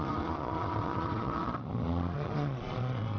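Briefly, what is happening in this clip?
Engine of a 2005 Pontiac Grand Prix enduro car, heard from inside its stripped cabin, revving up and down over and over as it is driven hard. Other race cars' engines run alongside, with scattered knocks and rattles from the car's body.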